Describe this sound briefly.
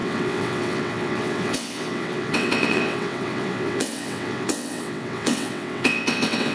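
Hand hammer striking an H13 hammer-eye punch held in tongs, driving it into a red-hot steel block on an anvil.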